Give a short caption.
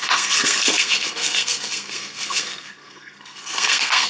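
Scratchy rubbing and small clicks of stiff packaging from a diamond painting kit being handled.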